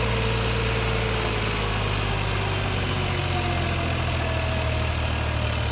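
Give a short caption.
Massey Ferguson 260 Turbo tractor's diesel engine working hard, pulling a heavily loaded soil trolley up a dirt slope. Under the steady low engine note a higher whine slides up and down in pitch.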